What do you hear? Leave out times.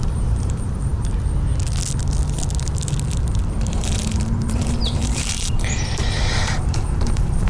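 Hand snips cutting through a vinyl Screen Tight cap strip: small clicks and snips.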